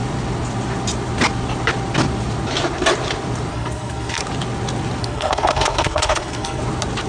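A handheld citrus press being worked: a quick run of sharp plastic-and-metal clicks and clacks about five seconds in, after a few scattered single knocks. A steady low hum runs underneath.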